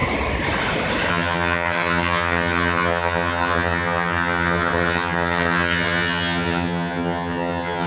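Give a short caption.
Heavy post-storm surf breaking and washing up a sandy beach: a steady, unbroken rush of water noise, with wind buffeting the microphone.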